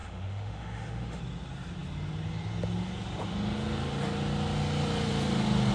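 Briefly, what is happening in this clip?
An old box-body Chevrolet's engine approaching and growing steadily louder, its pitch rising and falling as it is driven and revved up the street.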